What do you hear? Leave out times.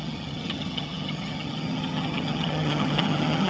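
Cab tractor with wide rotary mower decks.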